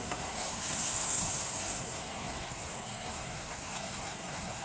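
Granulated sugar poured from a bowl onto moist carrot halwa in a wok, a soft brief hiss in the first two seconds, over the faint steady sizzle of the halwa cooking.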